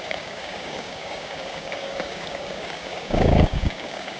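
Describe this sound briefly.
Steady outdoor background hiss with faint scattered ticks.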